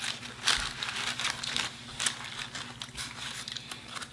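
Eating noises of burgers and fries handled on paper wrappers: irregular crinkles and crackles, busiest in the first couple of seconds, over a steady low hum.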